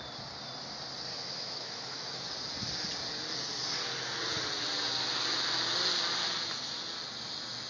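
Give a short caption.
Quadcopter's electric motors and propellers buzzing as it flies back in overhead, growing steadily louder as it nears.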